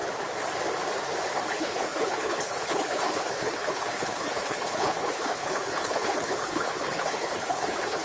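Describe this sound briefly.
Shallow brook running over a stony riffle: a steady, even rushing of water.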